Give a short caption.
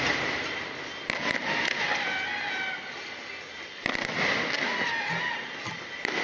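Aerial fireworks going off in dense, rapid crackling volleys.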